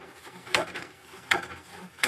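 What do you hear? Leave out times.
3D-printed plastic clacking: the notched locking knob on a multi-cassette Nerf blaster is turned and the rotating dart cassettes knock against the lock and drop into the next position.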